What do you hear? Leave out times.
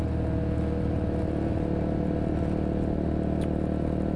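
Motorcycle engine running at a steady cruising speed, heard up close from the rider's own bike.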